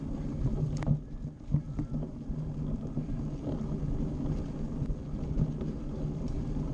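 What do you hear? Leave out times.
Cyclocross bike ridden at speed, with rushing wind on the bike-mounted camera's microphone and the bike rattling over rough grass trail.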